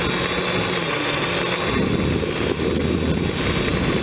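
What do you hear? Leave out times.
Hexacopter's six electric motors and propellers, heard from its onboard camera: a steady buzzing whine whose pitch shifts up and down several times as the flight controller changes motor speeds.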